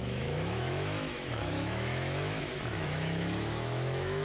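Dodge Charger's engine revving hard while its rear tyres spin and squeal in a smoky burnout donut. The revs rise and fall several times, with a brief dip about one and a half seconds in.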